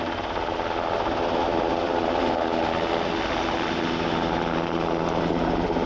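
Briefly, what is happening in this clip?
A twin-engine NH90 military helicopter flying past, with its rotor and turbines making a steady hum made of several tones over a deep rumble.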